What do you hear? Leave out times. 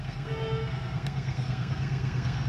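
Twin WDG3A diesel locomotives, with their ALCO engines, hauling a passenger express.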